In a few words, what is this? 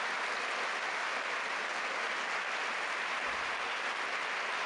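audience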